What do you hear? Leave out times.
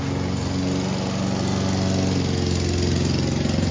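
Gas walk-behind lawn mower running steadily while cutting grass. Its engine hum swells and fades gently as the mower is pushed nearer and farther away.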